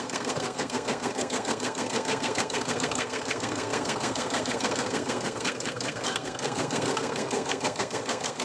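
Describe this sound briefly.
Brother NV2600 embroidery machine stitching out a design: a rapid, even ticking of needle strokes over the hum of its motor.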